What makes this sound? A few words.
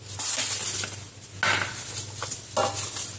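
plastic bag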